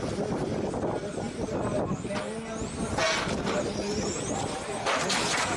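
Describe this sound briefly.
Electric motors of 1/10-scale touring cars with 21.5-turn brushless motors whining as they accelerate and brake around the track, several high pitches rising and falling and overlapping. People talk underneath throughout.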